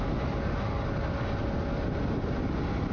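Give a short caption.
Adventure motorcycle cruising steadily on a dirt road: the engine's even hum sits under a constant rush of wind and road noise.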